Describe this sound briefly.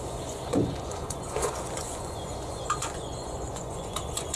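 Small objects being handled and set down on a wooden ledge, giving sharp knocks and taps.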